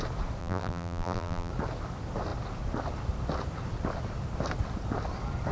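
Footsteps of a person walking at an even pace on a concrete street, about two steps a second, over a steady low rumble.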